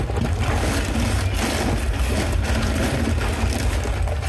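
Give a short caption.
Close, crackling rustle of plastic bags of black mulch being handled and emptied, with mulch pattering out.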